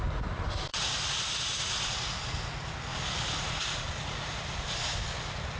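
A steady outdoor hiss sets in suddenly about a second in, is loudest for a second or so, then settles lower. A single sharp click comes a little before four seconds in.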